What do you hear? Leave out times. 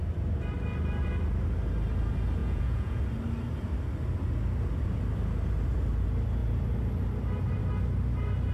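Road traffic heard from inside a moving auto-rickshaw: a steady low engine and road rumble, with other vehicles' horns honking several times.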